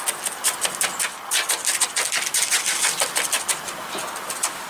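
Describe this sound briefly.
A bamboo chopstick poking and stirring loose bonsai substrate in a plastic pot, giving a rapid, irregular run of small gritty clicks and scratches. The substrate is being worked in around the roots of a freshly potted birch to settle it and fill the gaps.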